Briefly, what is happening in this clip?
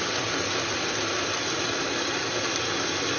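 Vitamix blender motor running steadily at a constant pitch, blending dragon fruit, banana, nuts and dates with milk and water into a smoothie.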